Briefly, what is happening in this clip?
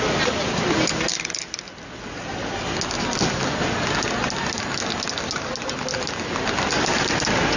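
Outdoor street ambience: indistinct voices of people nearby and scattered sharp clicks and taps.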